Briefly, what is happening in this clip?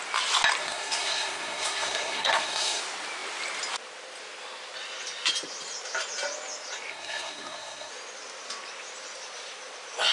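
Water being splashed and dripped in short spells, with scattered sharp clicks and knocks.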